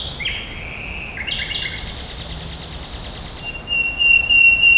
Mauerweg / Heidekampweg, Berlin, Deutschland - nightingales
Berlin, Mauerweg, two nightingales singing, S-Bahn trains passing-by occasionally, this recording is closer to the second nightingale
(SD702, AT BP4025)